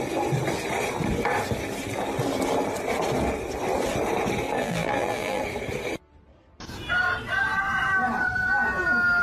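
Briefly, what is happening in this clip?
A potted plant's pot scraping and knocking across a tiled floor as a dog drags it. After a short break, a rooster crows one long, slightly falling call.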